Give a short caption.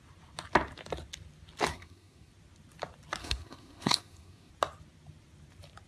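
Fluffy white slime topped with sprinkles being scooped and pressed with a metal spoon in a plastic cup, giving irregular crunchy crackles and pops.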